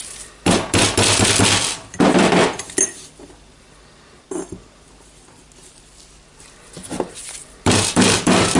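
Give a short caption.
Hammer tapping gently on a metal tube used as a drift, driving a new oil seal into the tool holder of a Hitachi DH28PCY rotary hammer.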